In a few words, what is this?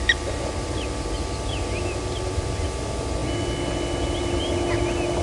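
birds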